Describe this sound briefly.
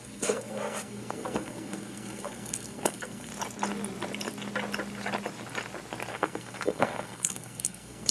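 Close-miked eating of curry and rice: chewing and wet mouth sounds, with a wooden spoon scooping and scraping in the bowl.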